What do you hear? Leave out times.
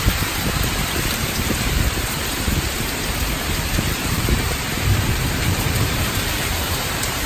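Heavy downburst thunderstorm rain pouring steadily, with strong wind gusts.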